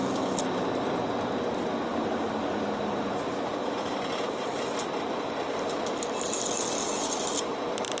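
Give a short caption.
City bus running, heard from inside the passenger cabin.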